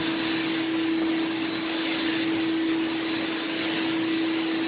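Carpet-cleaning extraction wand drawn across carpet under suction, pulling moisture out. The vacuum airflow makes a steady hiss over a steady hum.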